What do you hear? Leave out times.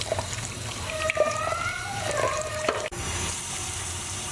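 Tap water running: first over aloe vera gel being rinsed by hand in a ceramic bowl.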